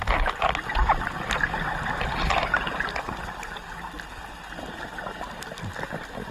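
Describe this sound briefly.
Underwater bubbling and hiss of scuba breathing.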